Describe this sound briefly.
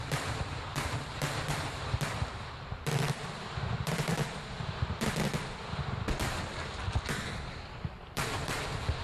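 Daylight aerial fireworks salutes bursting in rapid succession.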